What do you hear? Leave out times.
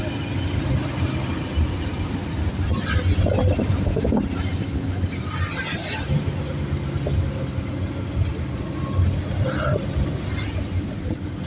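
Car driving along a city road, heard from inside the vehicle: a steady low engine and tyre rumble.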